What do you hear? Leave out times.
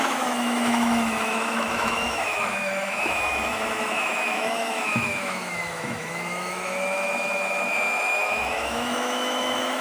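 Electric hand mixer beating a cake mixture in a bowl: two short bursts.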